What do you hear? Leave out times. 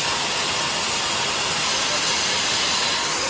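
Steady industrial noise of a working steel plant mill hall: machinery and blowers running together as one even, hissing din with no distinct strokes.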